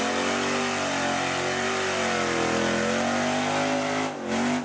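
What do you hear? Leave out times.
Engine of a lifted mud truck on tractor tires revving hard while churning through deep mud.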